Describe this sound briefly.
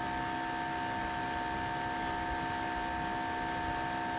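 Steady electrical hum and hiss from a webcam's audio: several unchanging tones over a constant noise floor, with no other sound.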